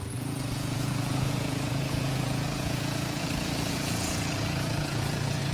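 A motor vehicle's engine idling steadily, its pitch holding level.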